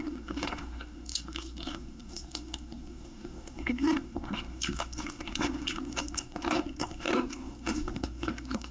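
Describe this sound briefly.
Close-miked chewing of spicy marinated crab (yangnyeom-gejang), crunching through the crab shell. Irregular crisp crunches and mouth clicks come throughout.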